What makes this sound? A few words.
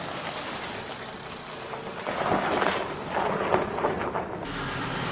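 truck engine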